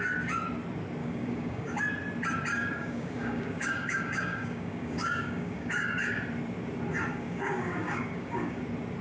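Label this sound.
dog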